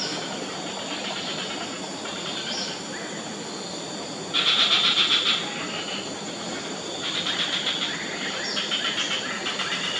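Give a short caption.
Outdoor nature ambience: a steady high insect drone with short scattered bird chirps.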